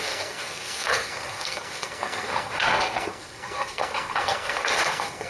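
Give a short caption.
Unpacking by hand: a cardboard box being opened and a plastic LED clamp lamp, its cable and plug adapter being pulled out and set down, with rustling cardboard and a string of irregular knocks and clatters.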